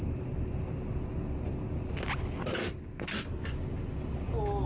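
Steady low rumble of an express coach heard from inside the passenger cabin, with three sharp knocks between about two and three and a half seconds in, the middle one loudest.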